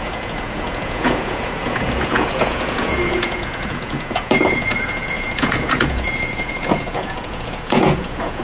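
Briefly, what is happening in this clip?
Occasional key presses on a computer keyboard during gaming: a handful of scattered, separate clicks.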